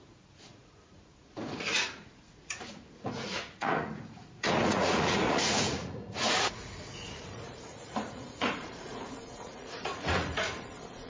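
Sheet metal handled on the bed of a guillotine shear, clattering and knocking from about a second in, then the loudest sound, a shearing stroke of about two seconds that cuts the sheet, around four seconds in. Afterwards a few light knocks.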